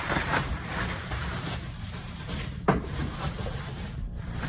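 Plastic bubble wrap rustling and crinkling as it is handled and pulled out of a box, with one sharp click about two and a half seconds in.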